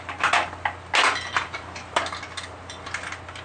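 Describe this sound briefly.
Irregular plastic clicks and knocks as the unscrewed halves of an upright vacuum cleaner's plastic housing are pried apart and handled.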